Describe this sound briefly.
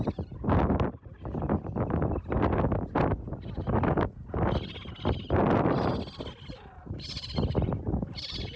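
Newborn common raccoon kits crying in the nest: an irregular, rapid string of short, shrill calls, one after another.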